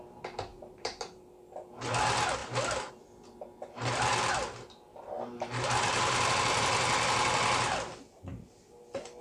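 Riccar BL3800 household sewing machine stitching in stop-start runs: two short runs of about a second each, then a longer run of about two and a half seconds, starting up again near the end, with a few light clicks in the first pause. The machine is being test-sewn after repair.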